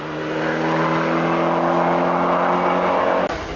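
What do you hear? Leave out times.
Rally cars at full throttle in quick cuts: a Mitsubishi Lancer Evolution X's turbocharged four-cylinder engine held high in the revs at a near-steady pitch.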